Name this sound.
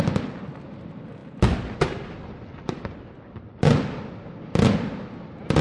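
fireworks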